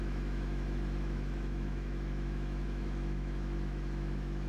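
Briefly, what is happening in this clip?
A car engine idling steadily, heard close at the exhaust tip.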